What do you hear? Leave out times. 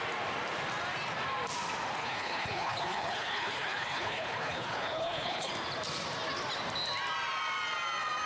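Busy indoor volleyball tournament hall: a constant mix of many voices from players and spectators on the courts, with volleyball strikes and bounces and sneaker squeaks on the sport-court floor, echoing in the large hall.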